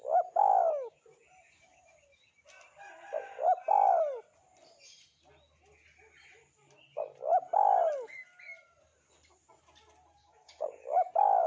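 Male spotted dove cooing: five calls a few seconds apart, each a couple of quick coos ending in a longer note that rises and falls. It is the male's call to a rival.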